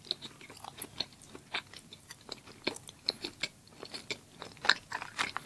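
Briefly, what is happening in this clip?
A person chewing and biting into a thick block of orange cheese: a steady run of many short mouth clicks and smacks, with no talking.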